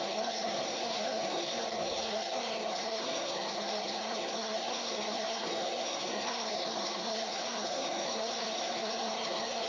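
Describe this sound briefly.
Steady mechanical whirring of a home-movie film projector running, with a constant hum.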